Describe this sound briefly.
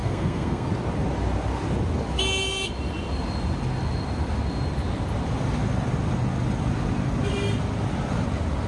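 Motorcycle riding through street traffic, its engine and road noise a steady low rumble. Vehicle horns give about five short toots.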